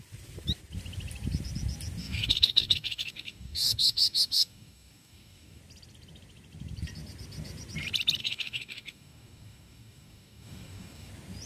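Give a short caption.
A flamboyan songbird singing.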